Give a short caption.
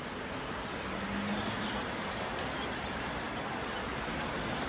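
Distant road traffic.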